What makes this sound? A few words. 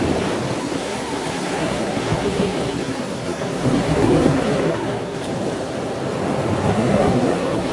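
rushing noise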